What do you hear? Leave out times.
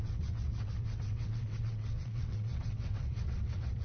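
Gloved hands scrubbing shampoo lather through wet, coily hair.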